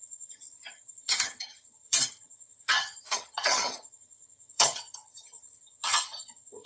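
Small stainless-steel bowls clinking and clattering against each other and the kitchen counter as they are handled: a string of about ten sharp, ringing knocks, irregularly spaced, starting about a second in.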